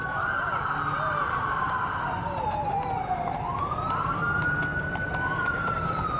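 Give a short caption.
Police sirens sounding.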